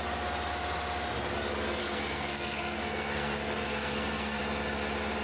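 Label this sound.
CNC mill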